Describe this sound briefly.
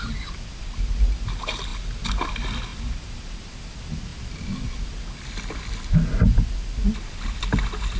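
Irregular low thumps and knocks on a plastic fishing kayak's hull, with water disturbance, as a hooked snook is fought beside the boat and brought aboard.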